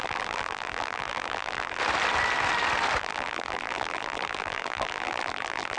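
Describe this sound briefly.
Studio audience applauding.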